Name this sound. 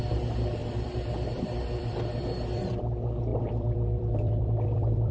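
drill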